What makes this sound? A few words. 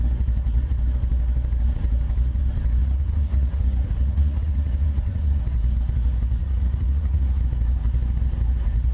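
car engine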